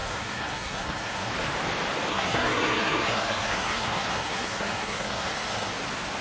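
Ocean surf breaking on a beach: a steady wash of white noise that swells as a wave crashes about two and a half seconds in, then settles back.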